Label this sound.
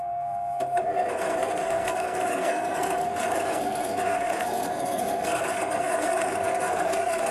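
drill press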